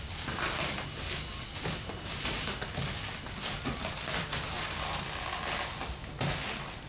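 Clear plastic stretch wrap crinkling and tearing as it is pulled off a cardboard PC-case box, in irregular rustling strokes, with one dull knock about six seconds in.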